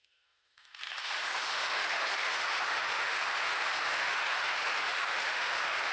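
A moment of near silence, then an audience starts applauding about half a second in, quickly rising to steady clapping.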